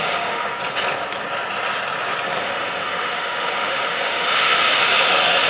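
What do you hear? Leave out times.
Cutting torch hissing steadily as its flame burns through a seized nut on the rear leaf-spring mount, throwing sparks.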